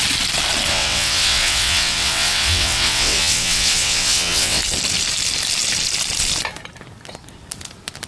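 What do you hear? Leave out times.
Food sizzling and frying in a cast iron skillet over a campfire.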